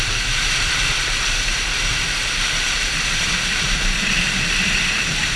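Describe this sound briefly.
Wind buffeting an action camera's microphone and water rushing and spraying past an inflatable banana boat towed at speed, with a steady low drone underneath.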